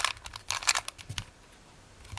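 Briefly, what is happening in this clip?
Plastic 2x2x2 Rubik's cube being turned by hand: quick clattering clicks as its layers turn, in flurries separated by short pauses.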